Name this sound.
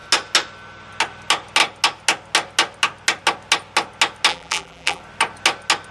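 chipping hammer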